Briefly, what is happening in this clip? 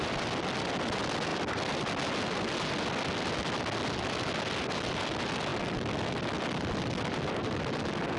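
Loud, steady wind rushing over the microphone of a phone carried on a moving motorcycle, mixed with the motorcycle's running engine.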